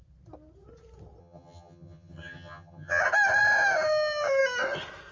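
Chickens clucking softly, then a rooster crows once, about two and a half seconds in, in one long call held level before it falls away at the end.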